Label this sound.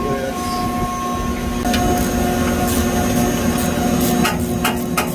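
machinery hum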